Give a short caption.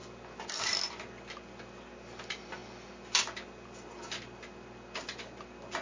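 Ratchet wrench clicking in short runs as a nut on an old television's metal chassis is turned, with scattered single metal clicks between.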